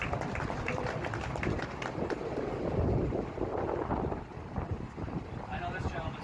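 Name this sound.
clapping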